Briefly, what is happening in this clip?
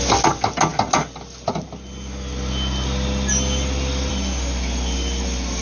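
A wood-chip loader's engine running steadily under load.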